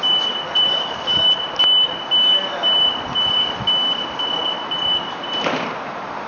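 Door-closing warning beeps of an Aeroexpress double-decker electric train (Stadler KISS): one high steady beep repeated about twice a second for around five seconds. A thud follows about five and a half seconds in.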